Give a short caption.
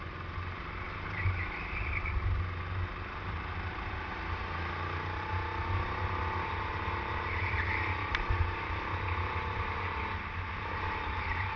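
Go-kart running at racing speed under the onboard camera, its engine note rising and falling through the corners.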